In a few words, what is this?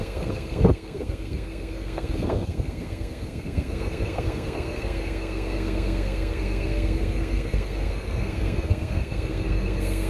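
engine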